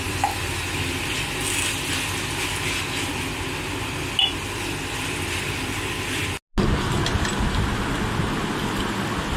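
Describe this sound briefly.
Aloo paratha frying on a griddle: a steady faint sizzle under sharp clinks and scrapes of a spatula against the pan.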